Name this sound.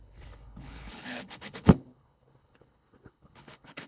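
wood planks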